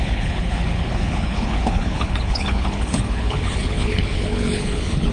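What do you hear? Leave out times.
A small Mitsubishi pickup truck driving past close by, its engine running over a steady low rumble of road noise.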